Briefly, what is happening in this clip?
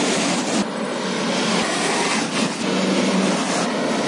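TGV high-speed trains passing at speed: a loud, steady rushing noise, broken off abruptly several times.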